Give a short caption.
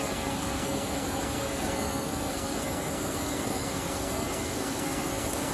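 Case IH 8230 combine running steadily.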